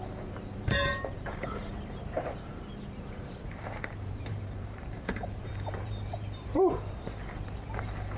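A sharp metallic clank with a brief ring about a second in, from the steel rim and tools on a homemade tire changer, followed by scattered light knocks. Near the end a single short dog bark, the loudest sound.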